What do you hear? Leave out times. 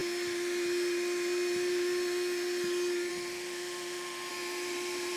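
Tower cordless handheld vacuum cleaner switched on, its motor spinning up to a steady whine and running while it cleans the edge of a carpeted stair.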